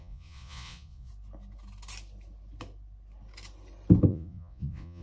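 A kitchen knife cutting and peeling a cassava root, heard as a series of short scraping cuts, with a louder thump about four seconds in.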